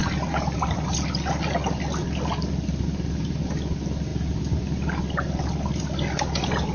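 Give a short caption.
Water trickling, dripping and splashing around a small wooden fishing boat.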